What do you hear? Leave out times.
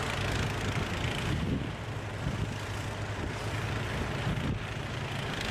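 Gas snow blower's small engine running steadily.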